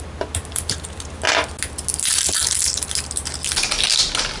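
Handling sounds of a 9-volt battery at a plastic multimeter's battery compartment: a few sharp clicks, then a stretch of dry crinkling and scraping about two seconds in, and another brief scrape near the end.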